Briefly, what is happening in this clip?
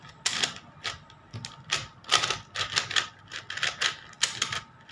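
Plastic speed cube being turned rapidly by hand.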